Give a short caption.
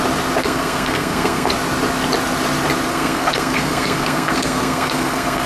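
Close-miked chewing of a bite of apple pie pizza's flaky pastry crust.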